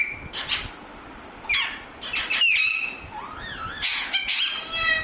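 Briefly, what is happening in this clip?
Alexandrine parakeets calling.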